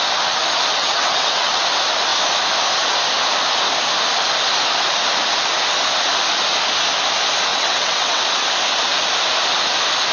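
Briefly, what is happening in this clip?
A steady, even wash of hiss-like noise with no distinct tone or beat, from dozens of logo-remix soundtracks played over one another at once until they blur into noise.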